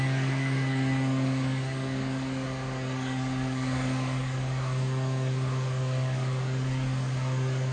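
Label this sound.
hum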